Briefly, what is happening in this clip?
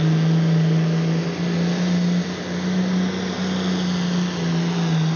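International Harvester Pro Farm pulling tractor's turbocharged 466 cubic inch diesel with a Borg Warner S400 turbo, revving up under full throttle on a pull.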